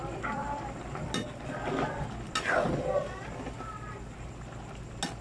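A metal utensil stirring chicken stew in a pan on the stove, clinking sharply against the pan a few times, over the sizzle of the simmering stew.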